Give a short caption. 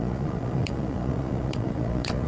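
Steady low rumble inside a moving cable-car gondola.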